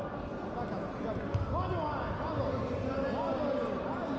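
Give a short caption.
Several people talking and calling out in a large, echoing sports hall, with scattered sharp thuds.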